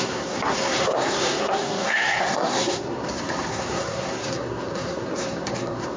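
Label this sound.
air hose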